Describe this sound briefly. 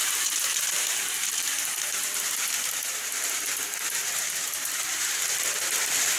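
Model E233-series electric trains running on layout track: a continuous fast clicking rattle of wheels on rails, with a faint motor hum underneath.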